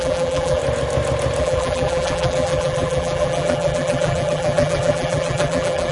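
Juki sewing machine running at a steady speed, its needle stitching rapidly with a steady motor hum. It is free-motion quilting with the feed dogs dropped.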